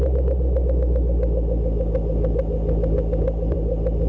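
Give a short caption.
2008 Ford Mustang GT's 4.6-litre V8 starting through newly fitted GT500KR/FR500S mufflers, heard right at the tailpipe.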